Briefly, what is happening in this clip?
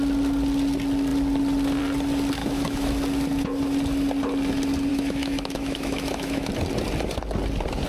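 Heil Freedom rear-loader garbage truck running a packing cycle.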